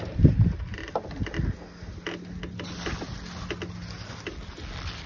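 Honda HRR216 walk-behind mower being tipped onto its side to drain its oil: knocks and clatter from the mower's body and wheels in the first two seconds, the loudest about half a second in, then only faint scattered clicks.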